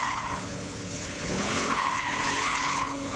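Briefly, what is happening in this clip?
Ford Mustang GT with a 5.0 V8 drifting: the rear tyres squeal in long spells that break off and start again several times, over the engine revving up and down.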